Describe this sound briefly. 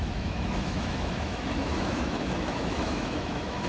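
Freight train of tank cars and covered hoppers rolling past, a steady heavy rumble with the wheels clacking over rail joints.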